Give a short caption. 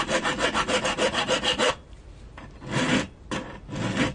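Hand file scraping back and forth across the bare metal of an old, rusty bubble level clamped in a bench vise.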